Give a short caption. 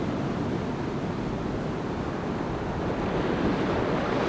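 Ocean surf breaking and washing up a sandy beach, a steady rush that swells and eases in slow surges.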